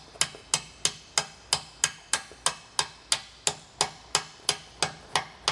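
Hammer lightly tapping a bolt through a trailer shock absorber's upper eye and its mounting bracket, in a steady run of sharp taps about three a second. The bolt is being driven because the shock's pressure cocks it at an angle and makes it bind.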